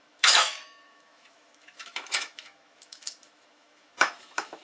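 Metal clatter from a hand-held sheet-metal chassis punch and a steel radio enclosure being handled on a bench. There is one loud clank with a short metallic ring about half a second in, then several bursts of lighter clicks and rattles.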